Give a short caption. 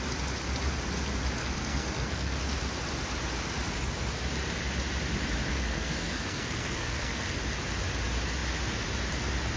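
Torrential rain pouring down hard and steadily, a dense even hiss of water on the street, with a low rumble underneath.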